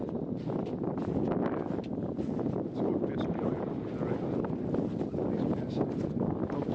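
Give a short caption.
Wind buffeting the microphone.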